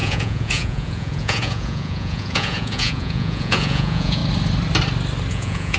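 Oil frying in a wok, with sharp metal clinks of a wire strainer and tongs against the pan scattered through, over a steady low rumble.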